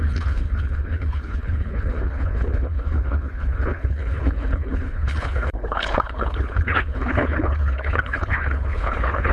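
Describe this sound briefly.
Surf water rushing and sloshing against a GoPro Hero 3's waterproof housing as it rides through the waves, muffled, over a constant low rumble of water and wind buffeting.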